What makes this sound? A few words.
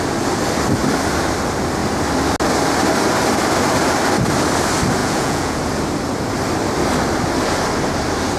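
wind and waves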